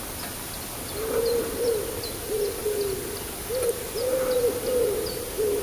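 Soft, low hooting calls from an animal, a run of short notes about two a second that begins about half a second in, with faint high bird chirps throughout.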